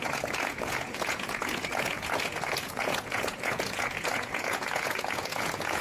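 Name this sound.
applause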